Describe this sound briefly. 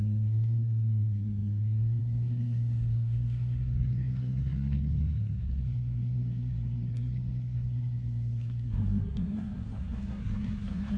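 Toyota 4Runner's 4.0-litre V6 engine running at steady low revs, its pitch shifting slightly now and then.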